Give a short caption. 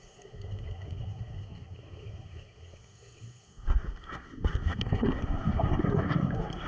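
Scuba divers' exhaled regulator bubbles gurgling underwater, heard through a camera's waterproof housing.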